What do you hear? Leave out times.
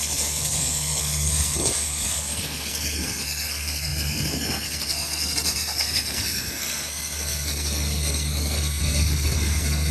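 Sandblasting nozzle blasting compressed air and abrasive at a bundle of rusty steel bars.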